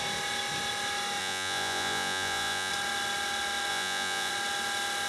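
Electric potter's wheel motor running at speed with a steady whine, under a soft hiss.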